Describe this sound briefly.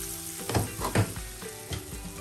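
Floured perch fillets frying in foaming butter in a nonstick pan, a steady sizzle.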